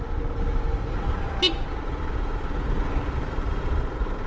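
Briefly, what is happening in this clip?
Motorcycle riding along a street: a steady deep wind-and-engine rumble on the microphone.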